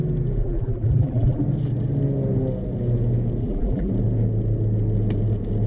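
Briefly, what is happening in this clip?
Track car's engine heard from inside the stripped cabin while it is driven hard, its pitch climbing under acceleration and dropping sharply at gear changes.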